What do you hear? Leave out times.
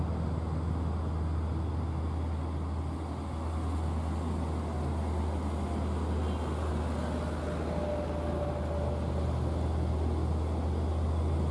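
Loaded Hino 500 dump truck's diesel engine labouring steadily under load as the truck crawls up a steep climb.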